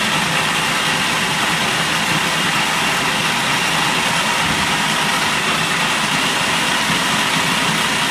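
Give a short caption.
Electric food processor running steadily at speed, pureeing cooked fennel while olive oil is poured in through the feed tube to smooth it.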